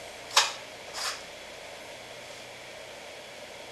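A 100-watt light bulb being screwed into its socket to add load: a sharp click about half a second in and a softer scrape just after a second. Steady fan noise runs underneath.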